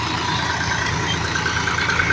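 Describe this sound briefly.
Massey Ferguson 245 tractor's diesel engine running steadily as it pulls a fully loaded trolley.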